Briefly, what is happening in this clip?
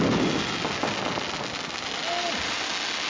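Fireworks going off: a continuous crackling hiss from the rising tails and bursts.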